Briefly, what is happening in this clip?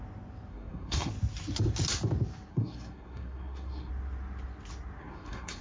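A cat at play with a feather wand toy on a wooden floor: scattered clicks and light knocks.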